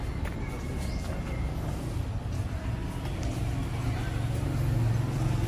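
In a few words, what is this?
bird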